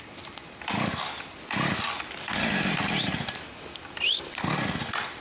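Petrol chainsaw being pull-started: four tugs on the starter cord, each a short burst of cranking noise, without the engine running on.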